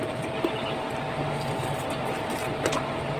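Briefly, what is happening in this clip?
A steady motor hum at one constant pitch, with several short sharp clicks of eating and handling the bowls of mango.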